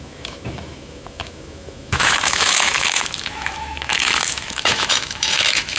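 Plastic wrapper of a packet of stacked biscuits crinkling as it is handled, in several bouts starting about two seconds in.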